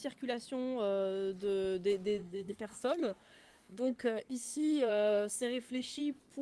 Centre Hospitalier de l'Aigle, Rue du Docteur Frinault, L'Aigle, France - Bâtiments André Wogenscky
Visite des bâtiments de l'architecte André Wogenscky au centre hospitalier de l'Aigle, Zoom H6 et micros Neumann